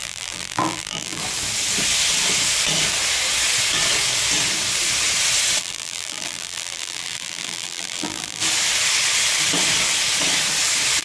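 Potato sticks and tomato pieces sizzling in hot oil in an aluminium kadai, stirred with a metal spatula that scrapes and knocks against the pan now and then. The sizzling grows louder about a second in.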